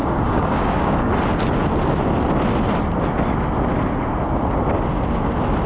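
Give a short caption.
Steady road and wind noise of a car driving at speed on a highway.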